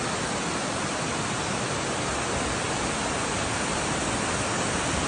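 Steady rush of a terraced waterfall, water cascading over rock steps into shallow pools.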